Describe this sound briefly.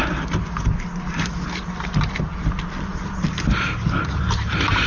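Handling noise of a cable being worked through a rubber wiring boot: scattered small clicks and rubbing of rubber and plastic.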